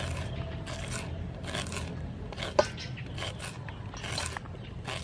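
A knife scraping kernels off a cob of white corn into a stainless steel bowl, in repeated downward strokes about two a second, with one sharp clink about two and a half seconds in.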